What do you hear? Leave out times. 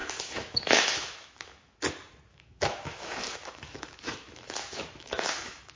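Glossy slime squeezed, pressed and stretched by hand, giving wet crackling with many sharp clicks and pops in irregular bursts.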